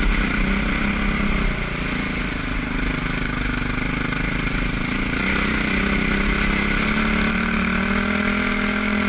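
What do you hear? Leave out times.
Enduro motorcycle engine running as the bike is ridden over a dirt and sand trail.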